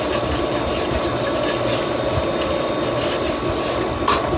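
Salt being shaken from a canister onto salad greens: a fast, fine rattling patter of grains, with a single sharp click near the end.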